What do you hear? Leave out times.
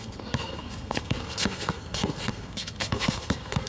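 Basketball dribbled on an outdoor court.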